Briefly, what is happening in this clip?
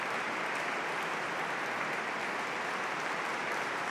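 Audience applauding steadily after an organ performance.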